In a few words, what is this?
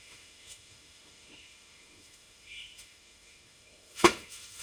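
punch on tile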